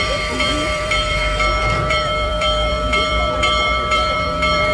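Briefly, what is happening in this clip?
Union Pacific Big Boy excursion train rolling by.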